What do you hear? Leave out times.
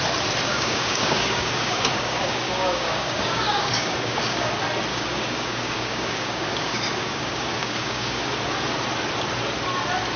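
Water running steadily along a gem-mining sluice flume, with faint voices in the background.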